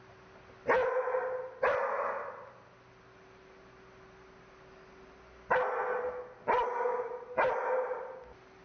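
Yellow Labrador retriever barking: two barks about a second in, then three more in quick succession about five and a half seconds in. A sharp click right at the start.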